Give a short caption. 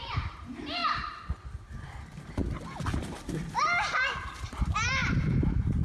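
Young children squealing and shrieking in play, in short high-pitched cries that rise and fall in pitch, coming in three clusters.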